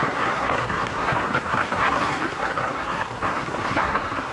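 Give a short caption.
Steady wind rush on the microphone of a motorcycle riding at speed, with road noise underneath.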